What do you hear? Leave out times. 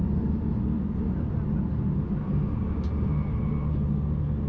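Passenger train running on the rails, heard from on board: a steady low rumble.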